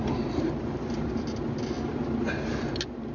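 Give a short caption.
Ratchet wrench clicking in short runs as bolts are snugged up.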